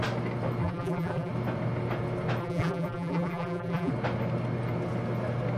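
Steady machine hum with scattered light clicks and snips of small surgical scissors and forceps cutting.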